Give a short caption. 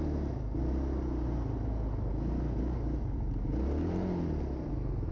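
A vehicle engine heard close up, rising and falling in speed as it drives, with a few bumps and rattles.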